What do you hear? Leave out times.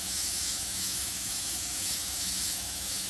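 Air spray gun hissing as it lays chrome paint onto a metal header panel.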